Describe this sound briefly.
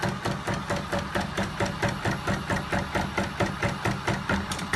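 Homemade battery-and-electric-motor-driven crank-and-spring flapping-wing mechanism running fast.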